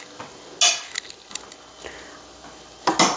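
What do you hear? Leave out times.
Metal tongs and a foil-lined baking sheet being handled.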